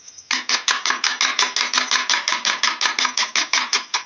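Metal spoon beating eggs in a bowl: fast, even clicking strokes, about six a second, starting about half a second in.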